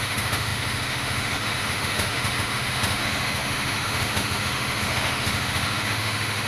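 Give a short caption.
Band sawmill running, its engine going steadily with a rapid, even low thumping.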